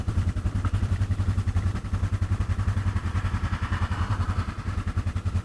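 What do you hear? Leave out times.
ATV engines idling low and steady while the machines sit stopped.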